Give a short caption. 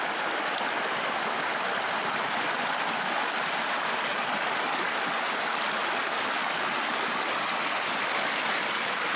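Steady rushing of running water, like a forest stream.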